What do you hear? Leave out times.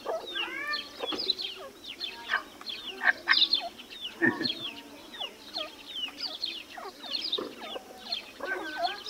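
Black francolins (teetar) giving many faint, short chirping and clucking calls, scattered irregularly throughout.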